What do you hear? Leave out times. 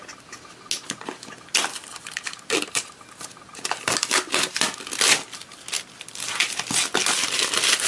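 Earbud packaging being opened by hand: sharp clicks and taps.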